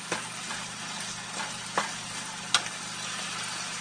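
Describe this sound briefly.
Ground bison and onions frying in a pan with a steady sizzle, with scattered clicks and scrapes as a wooden spatula stirs the meat against the pan, over a steady low hum.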